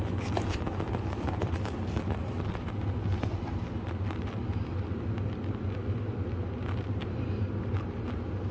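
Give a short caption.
A steady low hum with a few faint clicks and rustles over it.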